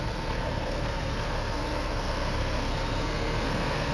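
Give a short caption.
Mitsubishi Canter dump truck's diesel engine running steadily as the truck, heavily loaded with sand, approaches slowly, growing louder throughout.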